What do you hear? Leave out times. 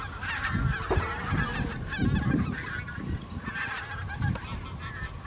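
A flock of geese honking in the distance, many short calls overlapping in a steady chatter, with low rumbling noise underneath.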